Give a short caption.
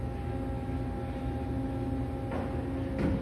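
Steady machinery hum in a heavy machine shop, a continuous drone with a few constant tones over a low rumble.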